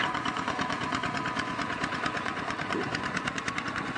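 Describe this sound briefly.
Two-wheel walking tractor's single-cylinder diesel engine running steadily under load as its steel cage wheels churn through a flooded rice paddy, with muddy water sloshing and splashing.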